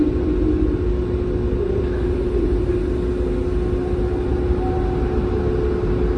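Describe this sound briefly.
Steady hum and low rumble of a passenger train beside an underground station platform.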